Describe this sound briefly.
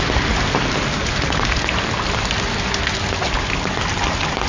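Raindrops tapping on an umbrella in irregular sharp ticks, over the steady rush of a stream running full after heavy rain.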